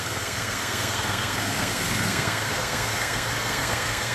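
Motorbike engine running steadily under way, a low continuous hum mixed with wind and road noise from riding through street traffic.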